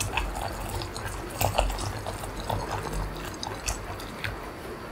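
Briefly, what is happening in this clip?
Hot water poured in a thin stream from a kettle into a glass bowl.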